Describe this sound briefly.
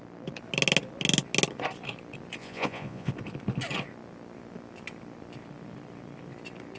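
Workbench handling noises as tools and a guitar neck are moved about.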